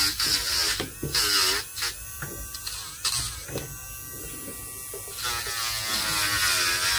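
Electric nail drill (e-file) running at about 5,000 RPM on the cuticle area of gel-polished nails. Its motor whine comes in several bouts, dipping in pitch and recovering each time the bit is pressed to the nail, with a hiss during contact.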